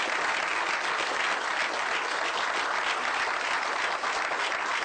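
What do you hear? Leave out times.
A roomful of people applauding steadily, many hands clapping at once.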